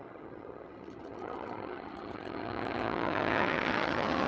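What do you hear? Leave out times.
Nine Red Arrows BAE Hawk T1 jets with Rolls-Royce Adour turbofans passing in close formation.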